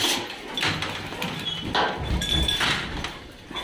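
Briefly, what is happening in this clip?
Several dogs moving about on a hard tiled floor: scattered sharp clicks and knocks from their paws and claws.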